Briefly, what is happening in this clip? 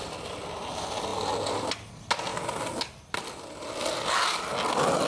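Skateboard wheels rolling on street pavement, broken by several sharp cracks as the tail pops and the board lands.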